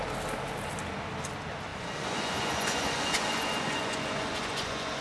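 Street ambience: a steady low rumble of traffic, with a few faint clicks.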